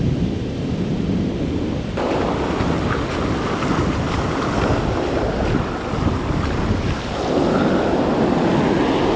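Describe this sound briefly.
Ocean surf breaking and washing up a sandy beach, with wind buffeting the microphone.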